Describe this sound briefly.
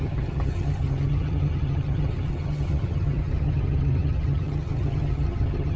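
John Deere 7430 tractor's six-cylinder diesel engine idling steadily, heard from inside the closed cab.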